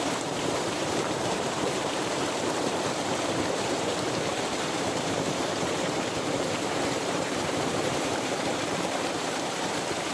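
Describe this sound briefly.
Water of a gushing karst spring rushing out of the rock and splashing down a small rocky cascade, heard close up as a steady, unbroken rush.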